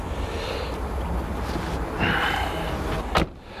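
A car's split rear seatback being pulled and folded forward from the cargo area: rustling handling noise with a brief scraping sound in the middle, then one sharp click from the seat mechanism near the end.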